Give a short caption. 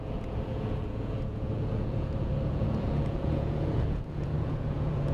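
Vehicle engine and tyre noise heard from inside the cab while driving at motorway speed: a steady drone with a low engine hum that shifts in pitch a couple of times.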